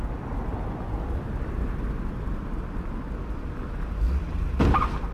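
Steady rumble of a moving car, low road and engine noise heard from a dashcam-style recording, with a short, louder burst of noise about five seconds in.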